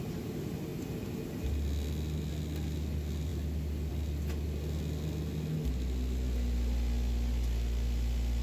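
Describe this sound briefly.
Jet airliner's engines and cabin noise heard from a window seat while the plane taxis onto the runway.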